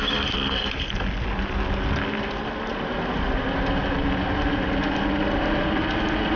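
Electric bike motor whining, its pitch climbing slowly over the second half as the bike speeds up, over a steady low rumble of wind on the microphone.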